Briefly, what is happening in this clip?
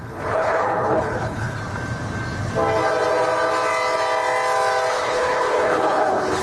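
Norfolk Southern GE diesel locomotives (a C40-9W leading an ES44AC) passing close by, sounding a multi-note air horn.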